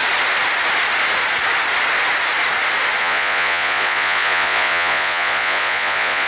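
A large hall audience giving a standing ovation: loud, dense, steady applause.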